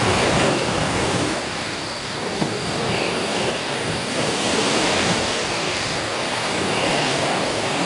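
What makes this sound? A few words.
ocean waves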